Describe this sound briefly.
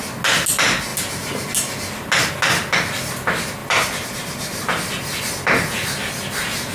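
A run of irregular sharp clicks and taps, some coming in quick pairs, over a faint steady low hum.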